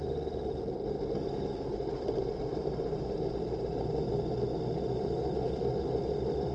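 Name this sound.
motorcycle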